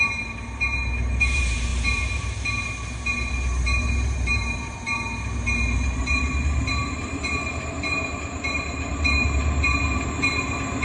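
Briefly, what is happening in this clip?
Diesel locomotive running slowly toward the listener.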